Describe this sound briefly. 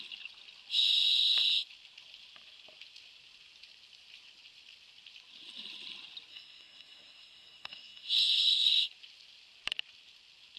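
Scuba diver breathing through a regulator underwater.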